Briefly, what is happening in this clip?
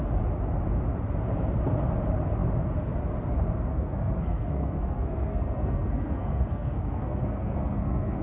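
Steady traffic noise, a continuous low rumble without breaks.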